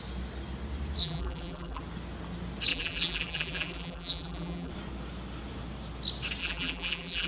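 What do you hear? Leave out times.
Small birds chirping.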